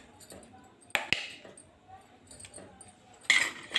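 A few sharp clicks and small clinks at a kadhai of hot melted ghee, with a brief hiss about three and a half seconds in.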